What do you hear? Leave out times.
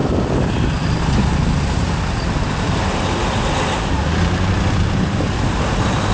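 Street traffic noise: cars, trucks and buses idling and passing.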